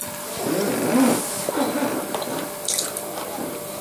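A fork clicks once on a ceramic plate as it spears a slice of tomato, followed by faint, wet chewing of the juicy tomato.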